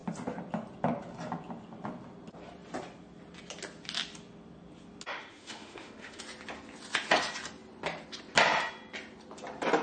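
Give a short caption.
Kitchen knife knocking on a cutting board as food is sliced, with irregular taps and clatter of kitchenware on the counter, over a faint steady hum.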